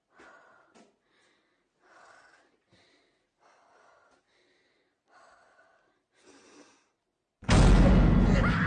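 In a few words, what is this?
breathing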